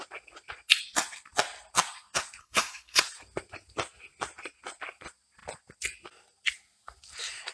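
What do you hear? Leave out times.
Close-up eating sounds of rice and chicken eaten by hand.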